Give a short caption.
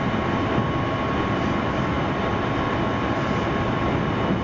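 Running noise of a Meitetsu 3100 series electric multiple unit, heard from inside motor car Mo 3212 at a steady speed: a constant rumble of wheels on rail with a thin, steady high tone, and now and then a light knock from the track.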